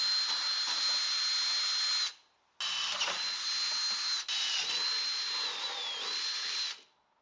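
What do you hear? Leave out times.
Power drill boring through a circular saw's metal base plate.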